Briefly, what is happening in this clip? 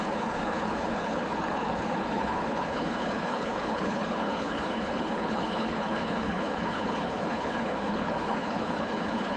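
Cabin noise of a BART A2 rapid-transit car running at speed: a steady rumble and hiss of wheels on rail, with faint steady whining tones over it.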